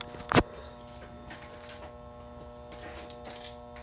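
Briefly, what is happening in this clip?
Scattered clicks and light knocks of metal parts being handled as a reel spindle is fitted onto the Teac A-3340 tape deck's reel table.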